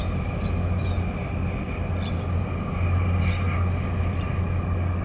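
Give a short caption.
Steady low drone of a large container ship's engines and machinery passing close, with a steady whine higher up. Short high chirps come at irregular intervals.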